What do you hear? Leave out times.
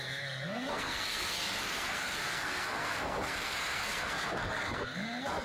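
Formula 1 car engine revving hard under acceleration.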